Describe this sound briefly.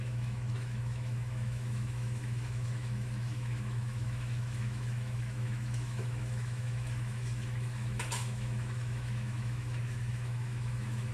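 Moringa pods and vegetables sizzling in sauce in a nonstick frying pan while a spatula stirs them, with occasional clicks and scrapes of the spatula against the pan. A steady low hum runs underneath and is the loudest sound throughout.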